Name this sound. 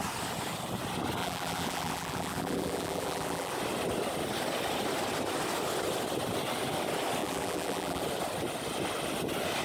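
surf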